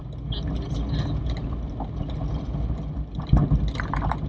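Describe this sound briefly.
A 44-year-old Toyota Corolla DX driving slowly along a rough dirt lane, heard from inside the cabin: a steady low engine hum with scattered knocks and rattles from the car over the bumps.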